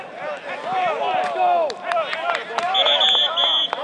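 Football players shouting and yelling during a full-contact practice play, with sharp knocks of pads and helmets colliding. Near the end a whistle blows in a few quick pulses, signalling the play dead as the ball carrier is brought down.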